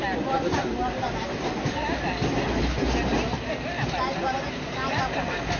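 Jan Shatabdi Express passenger coach running over the rails, heard from inside the moving train: a steady rumble of wheels on track with a few clicks from rail joints.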